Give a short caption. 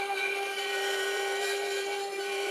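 CNC router spindle whining steadily at one high pitch while its tapered carving bit cuts relief into a wooden furniture part, with cutting noise underneath.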